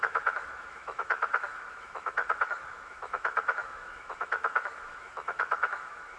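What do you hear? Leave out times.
A frog calling.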